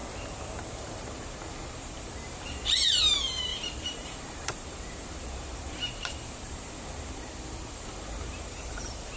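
Roadside hawk giving one loud, falling scream about two and a half seconds in, with two short clicks a few seconds later.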